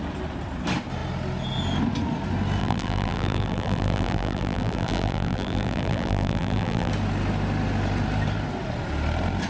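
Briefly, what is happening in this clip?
Landini DT85 tractor's diesel engine working hard as its front blade pushes a pile of soil and limestone, with a few scattered clicks.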